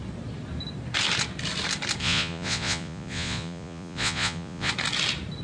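Camera shutters firing in repeated rapid bursts, one cluster of clicks after another, with a few short faint high beeps between them.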